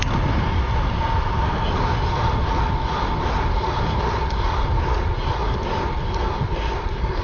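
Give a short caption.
Wind rushing over an action camera's microphone on a bicycle ridden at about 30 mph.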